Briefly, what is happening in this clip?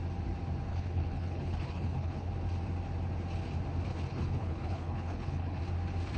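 Dennis Dart SLF bus with a Euro 3 Cummins diesel engine, running steadily under way, heard from inside the saloon. A deep engine drone sits under road noise, with a faint steady whine and the odd light knock or rattle.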